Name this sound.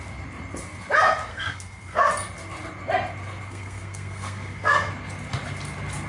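dog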